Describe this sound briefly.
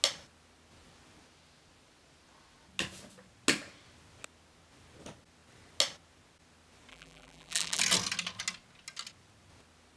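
Clothes hangers clicking and knocking as garments are tossed onto a pile.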